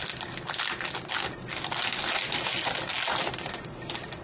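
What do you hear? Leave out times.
Foil wrapper of a hockey card pack crinkling as it is torn open and the cards are pulled out.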